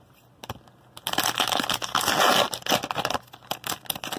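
Wrapper of a 2019-20 Tim Hortons hockey card pack crinkling and tearing as it is pulled open by hand, starting about a second in and going on in quick crackly bursts.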